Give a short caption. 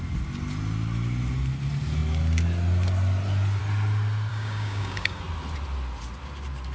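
A motor vehicle's engine accelerating.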